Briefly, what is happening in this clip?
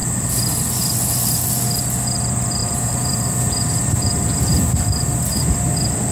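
Cloth rustling as clothes are handled.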